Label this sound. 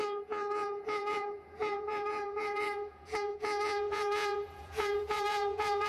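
train horn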